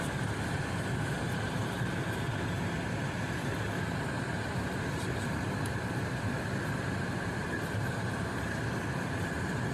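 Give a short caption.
A car running and driving slowly, heard from inside the cabin as a steady low rumble, with a couple of brief clicks.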